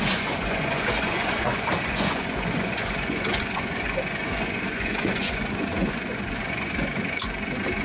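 Boat's outboard engine running steadily, with a few faint clicks and knocks over it.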